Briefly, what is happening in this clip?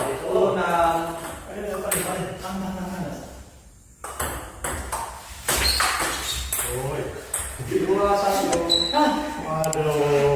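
Table tennis balls clicking sharply off paddles and the table in quick rallies, with people's voices talking and calling out over the play.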